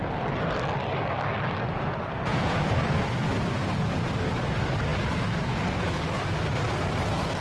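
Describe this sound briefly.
JASDF F-15J fighter's twin jet engines in afterburner during a climb-out, a loud, steady jet roar with deep rumble.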